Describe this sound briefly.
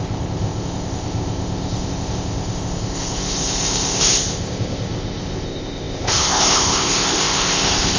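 Self-service car wash machine's high-pressure pump running with a steady low hum.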